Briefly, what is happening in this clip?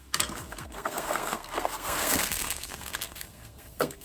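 Plastic bags of LEGO pieces crinkling and rustling as they are handled and pulled from the cardboard box, with a few small clicks and knocks.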